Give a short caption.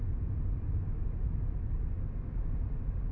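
Car driving in city traffic: a steady low rumble of road and engine noise.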